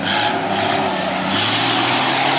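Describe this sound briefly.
Off-road 4x4's engine running under load as it climbs out of a muddy creek crossing.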